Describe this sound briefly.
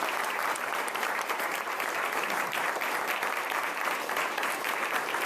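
An audience applauding steadily after a speech: many people clapping at once.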